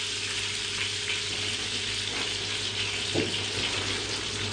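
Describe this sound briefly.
Hot oil sizzling steadily in a frying pan as raw potato strips are dropped in to fry as chips.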